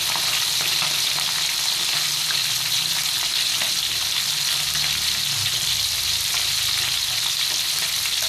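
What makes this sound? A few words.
frying fish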